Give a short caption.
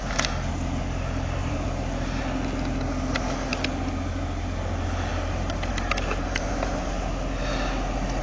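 Canal barge's diesel engine running steadily as the barge moves slowly out of a lock.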